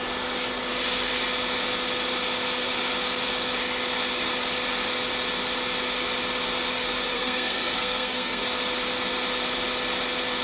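Steady electrical hum from the soldering bench equipment, with a faint high hiss that comes in about half a second in and drops out near the end.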